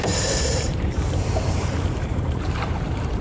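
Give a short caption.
Wind rumbling on the microphone over water around a small open boat.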